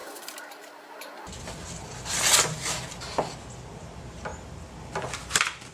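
Handling noise as corrugated plastic (Coroplast) sheets and a wooden 2x4 are moved and pressed into place, with rustles and a few sharp knocks, the loudest about halfway through.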